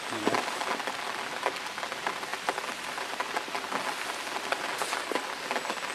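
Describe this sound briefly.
Light rain falling on wet stone: a steady hiss with many small scattered taps.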